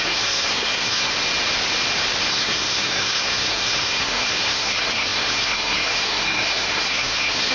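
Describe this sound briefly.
FM receiver hiss from NOAA 19's APT weather-image downlink on 137.1 MHz, with the satellite low on the horizon near loss of signal. Under the steady static runs a thin high tone.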